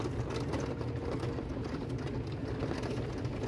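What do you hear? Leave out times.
Battery-powered electric tourist cart driving along a paved path: a steady low rumble of tyres and wind with a faint steady tone over it.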